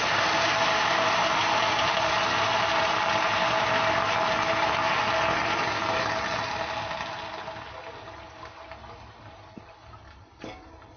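Chicken pieces sizzling loudly in hot oil in a black iron kadai as they are stirred with a ladle. The sizzle dies down about seven seconds in, leaving a quieter hiss and a couple of ladle knocks on the pan near the end.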